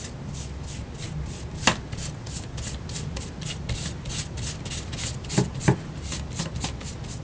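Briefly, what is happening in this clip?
Flat paintbrush scrubbing gesso onto a paper manila envelope.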